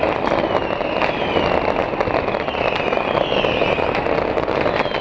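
Fireworks going off in a dense barrage: a steady rush of crackling with many sharp bangs and pops. A high falling whistle repeats throughout, about every half to three-quarters of a second.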